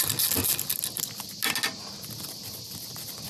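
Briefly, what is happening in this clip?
Ratchet wrench clicking as it turns a thread tap into an injector hold-down bolt hole in a Mercedes OM648 diesel cylinder head, cutting oversize threads for a threaded insert.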